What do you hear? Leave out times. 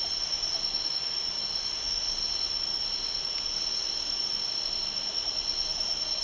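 Tropical forest insect chorus.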